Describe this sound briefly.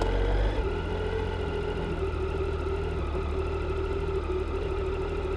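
Triumph Tiger 800 XC's three-cylinder engine running at low revs as the bike rolls slowly down a rough track, its pitch rising and dipping slightly with small throttle changes.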